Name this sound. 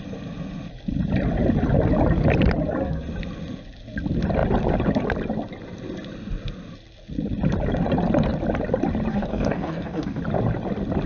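scuba regulator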